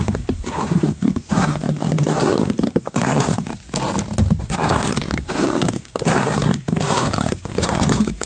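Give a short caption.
Footsteps crunching through snow that has frozen slightly overnight, each step a short crisp crunch in a steady walking rhythm.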